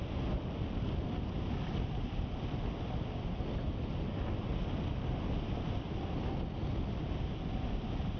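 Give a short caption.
Loud, steady wind rushing over the microphone of a camera mounted on a hang glider in flight, the airflow at flying speed.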